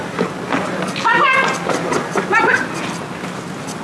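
Two short, high-pitched cries about a second apart, the second rising in pitch.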